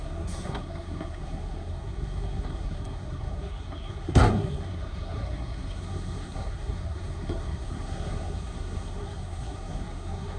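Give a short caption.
Heavy diesel construction machinery running steadily with a low engine drone.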